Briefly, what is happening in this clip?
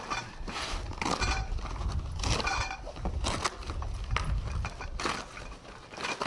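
A taped cardboard shipping box being cut open and torn apart by hand: irregular ripping and crackling of cardboard, on and off throughout.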